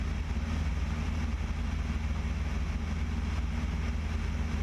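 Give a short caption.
Piper Cherokee 180's four-cylinder Lycoming engine and propeller droning steadily in cruise flight.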